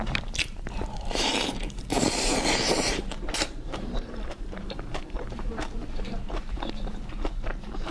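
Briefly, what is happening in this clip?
Close-miked biting and chewing of crisp-crusted pizza: many small crunches and wet mouth sounds.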